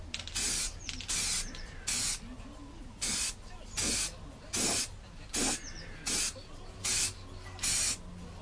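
Aerosol spray paint can putting a second coat of gloss onto a lawnmower deck, hissing in short bursts about one every three-quarters of a second as the can sweeps back and forth.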